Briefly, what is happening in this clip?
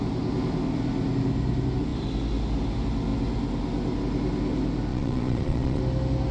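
Cabin sound of a Mercedes-Benz Conecto G articulated city bus under way: its 12-litre OM 457 LA inline-six diesel, driving through a ZF Ecomat six-speed automatic, drones steadily with road noise.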